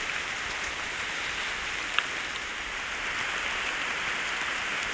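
Light rain, a steady even hiss, with one faint tick about two seconds in.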